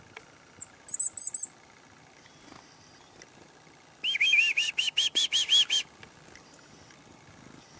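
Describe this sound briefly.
Boreal chickadee calling: a quick cluster of very high, thin notes.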